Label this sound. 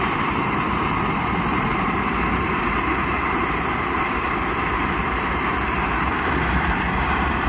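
gas stove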